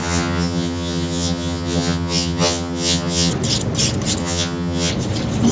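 Pigment and a gum-and-water solution being mixed by hand on a glass plate: short scrapes and rubs of the mixing tool across the glass, about two or three a second.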